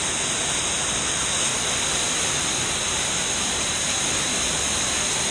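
Steady rushing of a swollen mountain river's whitewater through a boulder-choked canyon, an even, unbroken rush of noise.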